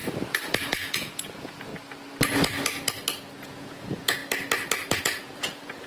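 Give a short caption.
Claw hammer striking old nails in weathered timber, in quick bursts of several light, clinking metal-on-metal blows with short pauses between bursts.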